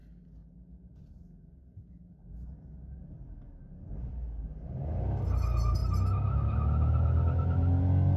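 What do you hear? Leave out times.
2020 Suzuki Cultus's 1.0-litre three-cylinder engine, heard from inside the cabin, revving up hard under full-throttle acceleration, its pitch climbing with a break at each gear change.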